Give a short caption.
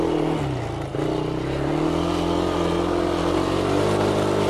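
Polaris 110 ATV's small single-cylinder engine running under throttle across rough ground.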